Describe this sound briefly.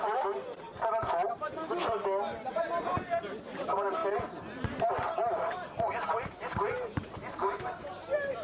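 Players and onlookers talking over one another, with a basketball bouncing on a hard court now and then.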